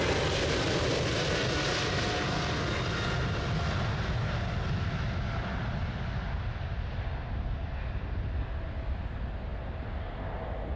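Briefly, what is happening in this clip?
Embraer E195-E2 jet's Pratt & Whitney PW1900G geared turbofan engines at takeoff power, passing by.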